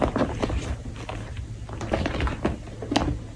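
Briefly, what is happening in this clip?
Two kittens play-fighting on a fabric-covered ottoman: faint, scattered scratching and tapping of claws and paws on the woven cover.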